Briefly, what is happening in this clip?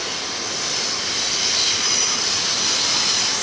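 Double-stack container cars of a BNSF intermodal train rolling downgrade through a curve, their wheels squealing against the rails in several steady high-pitched tones that fade and return.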